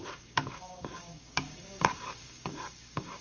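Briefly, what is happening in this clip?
Minced garlic sizzling in hot olive oil in a pan.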